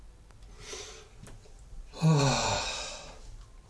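A man lets out a long, breathy sigh about two seconds in, its pitch falling as it trails off, after a softer exhale about a second in.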